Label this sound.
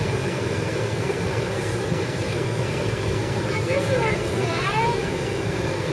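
car interior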